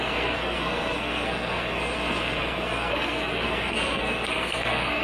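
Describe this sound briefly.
Steady background hiss with a faint hum, the recording's room tone, with no distinct event.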